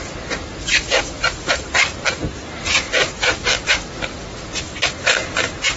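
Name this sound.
crochet hook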